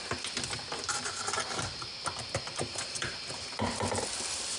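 A USB-C cable being handled and plugged in: scattered light taps and rustles, with one sharper click near the end.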